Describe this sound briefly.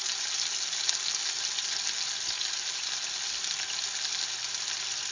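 Ground-pork burger patties sizzling steadily as they fry in fat in a skillet.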